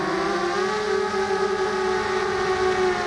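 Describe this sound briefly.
Electric motors and propellers of an FPV multirotor drone built into a Millennium Falcon model, heard on board.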